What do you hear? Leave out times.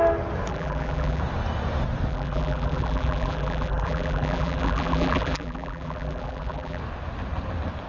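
Long Island Rail Road locomotive's multi-note chime horn.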